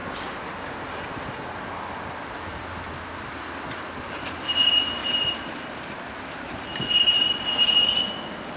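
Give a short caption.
A tram's steel wheels squeal on the tight curve of a turning loop.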